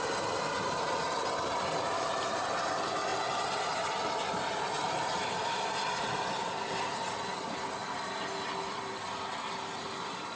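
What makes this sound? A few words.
steam locomotive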